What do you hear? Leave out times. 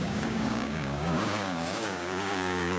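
Motocross dirt bike engines revving, the pitch rising and falling over and over with the throttle.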